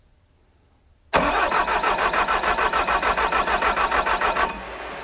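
Doosan D34 four-cylinder diesel cranking on the starter for about three seconds, an even chug of about six compression pulses a second, without firing, then cutting off. The no-start comes from low rail pressure: injectors leaking too much fuel back to the return for the pump to build pressure.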